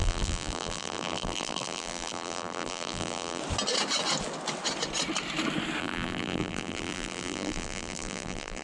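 Light metallic clinks, knocks and rattles from handling a small sheet-metal wood stove and a steel camp cup, coming in scattered clusters with the loudest about three and a half seconds in.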